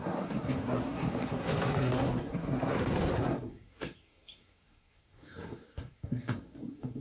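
Model OO gauge Class 66 diesel locomotive running along the track, its motor and wheels making a continuous rumbling whirr that grows louder, then stops abruptly a little over three seconds in. It is followed by a series of sharp clicks and knocks as a hand handles the model on the rails.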